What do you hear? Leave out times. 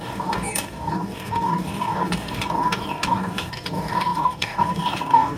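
A spatula stirring and scraping a sugar-and-milk candy mixture in a saucepan on the stove, with many small irregular clicks and taps of the utensil against the pan.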